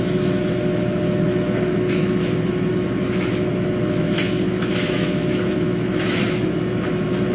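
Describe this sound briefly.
Steady mechanical hum with several held tones, broken by a few light knocks and clicks.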